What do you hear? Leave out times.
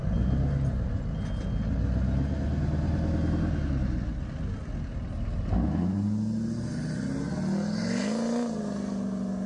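Lifted pickup trucks driving past one after another, their engines rising and falling in pitch as each goes by.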